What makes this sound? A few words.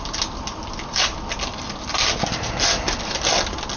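card pack wrapper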